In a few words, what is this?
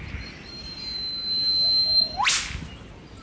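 whipbird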